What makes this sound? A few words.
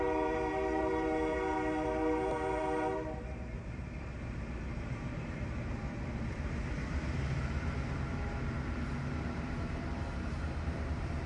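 freight train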